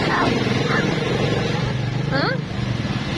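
A vehicle engine running with a steady hum in street traffic for about two seconds, then fading. A child says a brief "huh?" near the end.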